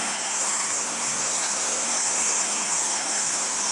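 Steady, high-pitched chorus of insects buzzing without a break.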